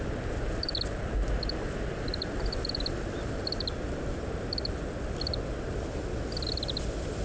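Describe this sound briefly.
Oriental greenfinch giving soft, short chirping ground calls in quick irregular runs over a steady low rumble of wind on the parabolic microphone.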